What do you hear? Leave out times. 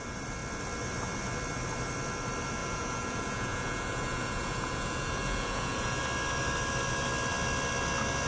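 Steady electrical hum from running ultrasonic test equipment.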